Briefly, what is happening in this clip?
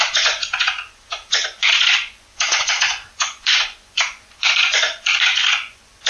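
Typing on a computer keyboard: quick bursts of keystrokes with short pauses between them.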